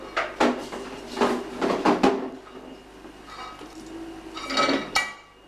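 Dishes and cutlery clattering and knocking together in a kitchen sink as they are washed by hand. The clatter is quick and busy at first, then eases, and a clink rings briefly about four and a half seconds in.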